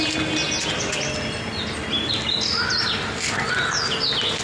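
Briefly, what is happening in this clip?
Birds chirping and calling: many short high chirps throughout.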